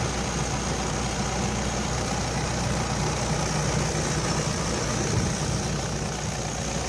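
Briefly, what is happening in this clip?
Komatsu PW98MR-6 wheeled excavator's diesel engine idling steadily, heard up close, with a steady high-pitched whine above the engine note.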